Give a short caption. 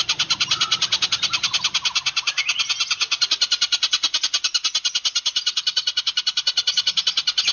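Oriental dollarbird giving a long, unbroken, harsh rattling chatter, very rapid and even.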